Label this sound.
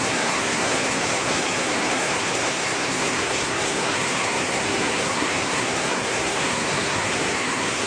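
rain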